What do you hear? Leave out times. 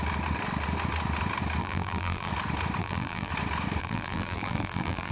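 Portable concrete mixer's small engine running steadily at a constant speed, with a fast, even beat.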